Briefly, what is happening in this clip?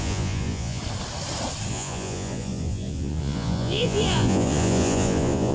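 Small waves breaking and washing up onto a sandy beach, with wind rumbling on the microphone.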